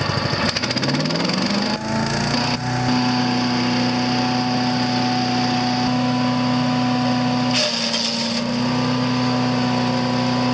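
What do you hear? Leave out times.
Predator 212cc single-cylinder engine on a Harbor Freight chipper shredder idling with an uneven pulsing beat.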